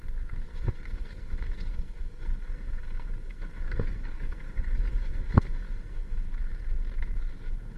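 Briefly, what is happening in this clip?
Wind rumbling on the microphone and tyres running on gravel as a mountain bike rolls fast downhill.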